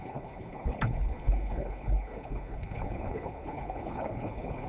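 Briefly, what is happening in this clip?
Underwater camera audio: a steady muffled rumble of moving water and divers' exhaled scuba bubbles, with scattered small clicks and knocks.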